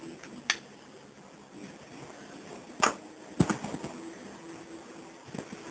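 Four sharp knocks and clicks in a quiet room, the two loudest close together a little past the middle.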